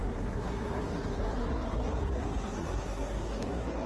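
Steady low outdoor rumble with a slight swell about two seconds in.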